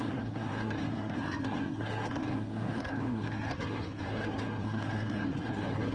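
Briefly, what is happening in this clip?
Allis-Chalmers small square baler running while baling hay, pulled and driven by a tractor: a steady engine drone with frequent mechanical knocks from the baler's working parts.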